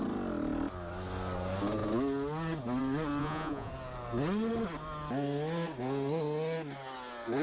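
Yamaha YZ250F four-stroke single-cylinder dirt bike engine revving hard, its pitch climbing and dropping several times as the throttle is opened and rolled off. There is a brief throttle chop and sharp re-rev about four and a half seconds in.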